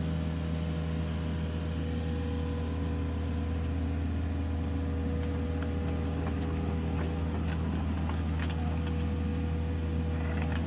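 Mini excavator's diesel engine running steadily under load as the machine lifts and swings a long steel H-beam, with a steady higher tone alongside that stops about nine and a half seconds in. A few light clicks come in the second half.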